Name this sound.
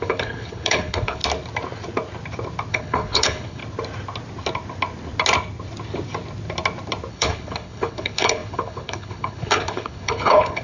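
bolt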